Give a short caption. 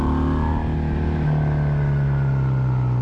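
Kawasaki W800 parallel-twin engine under way through stainless headers and reverse-cone megaphone slip-on mufflers.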